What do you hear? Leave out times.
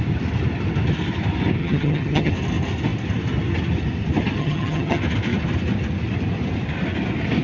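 Loaded freight flatcars rolling past on the track.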